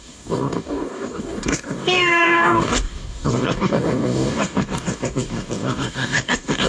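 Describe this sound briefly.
A kitten growling low and steadily.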